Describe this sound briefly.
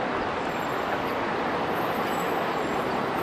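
MAN three-axle double-decker bus engine running as the bus pulls along the street, over steady traffic noise.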